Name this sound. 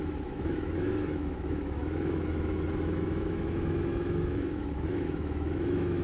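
motorcycle engine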